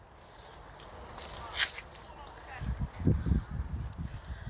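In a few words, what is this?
footsteps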